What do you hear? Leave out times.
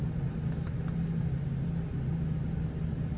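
Steady low hum and rumble of a car's engine, heard from inside the cabin.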